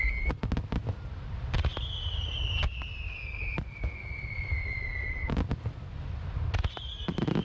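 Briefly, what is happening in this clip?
Fireworks display: aerial shells and star mine launches banging over a continuous low rumble.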